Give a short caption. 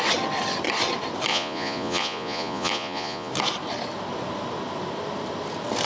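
Chef's knife chopping Japanese spring onion on a bamboo cutting board.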